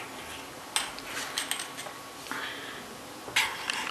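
Light metal clicks and taps from a vape box mod's metal casing and hinged top cap being handled, a handful of sharp clicks spaced roughly a second apart.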